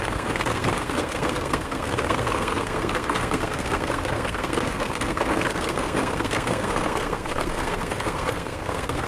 Rain Loop 2
Loopable rain
Olympus LS-12, internal capsules
field-recording, loop, loopable, nature, rain, rainfall, shower, sprinkle, weather